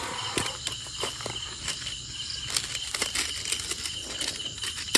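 Steady chorus of night insects, crickets, chirping in a constant high band, with scattered footsteps and small clicks from someone moving on leaf-littered ground. A brief crinkling rustle comes right at the start.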